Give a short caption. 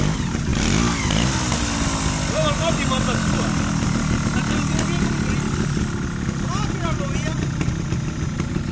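Trials motorcycle engine idling.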